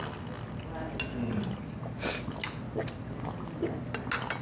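Tableware clinks and taps at a dining table: dishes and cutlery knocking several times, over low voices.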